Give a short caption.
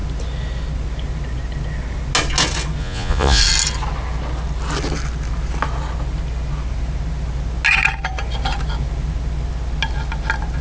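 Handling noise from fitting a mounting bracket to an LED work light: small metal clinks of the bolt and bracket against the light's housing, with rustling of cardboard and bubble wrap, in irregular clicks and short bursts.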